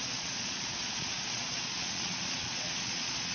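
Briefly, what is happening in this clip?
Steady rush of water pouring over a low stone dam's spillway, a constant hiss that does not change.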